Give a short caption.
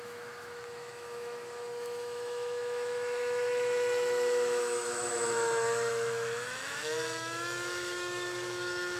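Remote-control foam model plane (an Enterprise-A kit) in flight.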